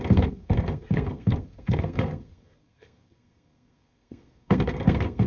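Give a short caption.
Cupboard door knocking and rattling as a cat paws at it, trying to pull it open.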